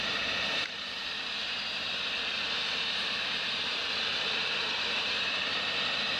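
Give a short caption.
John Deere 8360RT rubber-tracked tractor's diesel engine running steadily under heavy load, pulling an eight-furrow Gregoire Besson reversible plough through heavy land.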